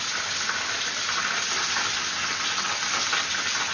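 A steady, even hiss of background noise, with no clear events in it.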